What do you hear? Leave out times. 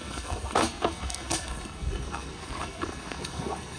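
Horses drinking at a stream: water sloshing and splashing, with a few sharp splashes.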